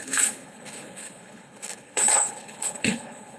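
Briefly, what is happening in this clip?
A bolo knife striking the shell of a husked mature coconut again and again to crack it open.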